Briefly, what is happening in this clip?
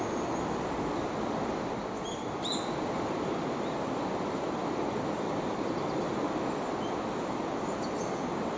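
Steady rush of flowing river water, with faint, short high bird chirps here and there.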